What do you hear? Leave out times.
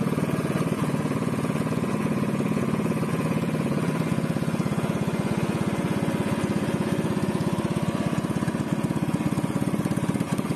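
Motoyama SPE 500 Gold Marine 500 cc single-cylinder four-stroke engine running loud and steady through a short open exhaust pipe.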